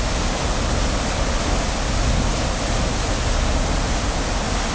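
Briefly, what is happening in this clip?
A loud, steady rushing noise with a strong low rumble and no breaks or distinct events.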